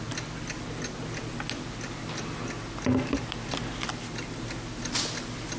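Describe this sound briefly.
Warmink Wuba mantel clock's mechanical movement ticking steadily.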